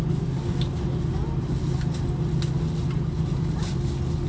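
Steady cabin drone of an Airbus A330-900neo taxiing, heard inside the cabin: its Rolls-Royce Trent 7000 engines at idle together with the cabin air, with a few faint clicks.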